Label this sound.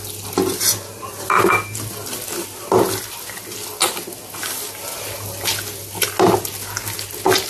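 whisk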